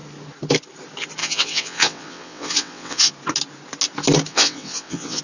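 Irregular sharp clicks and short scrapes of a utility knife working on a small cardboard craft model. They start about half a second in, with the loudest clicks about two and four and a half seconds in.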